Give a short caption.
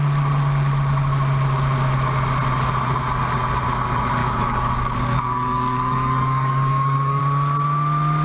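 Sport motorcycle engine at high road speed. Its pitch climbs steadily as the bike accelerates.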